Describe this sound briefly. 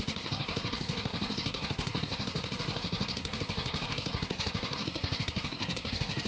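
Engine-driven circular saw bench running steadily, its large blade ripping mahogany logs and slabs into boards, with a fast, even engine pulse throughout.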